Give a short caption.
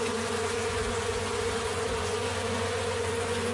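Honeybees buzzing in a steady, even hum from a colony disturbed on its exposed comb.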